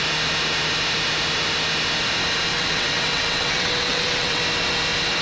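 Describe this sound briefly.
Motor of a radio-controlled model running continuously, heard close up from on board: a loud, steady whine whose pitch wavers a little as the throttle changes.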